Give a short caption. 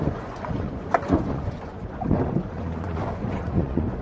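Wind buffeting the microphone over open sea, with water splashing around an inflatable boat as swimmers climb aboard.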